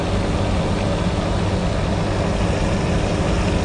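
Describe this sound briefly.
LG TD-C70040E condenser tumble dryer running steadily on its replacement drive motor, with the back cover off: a low motor hum and drum-drive noise with no squeal.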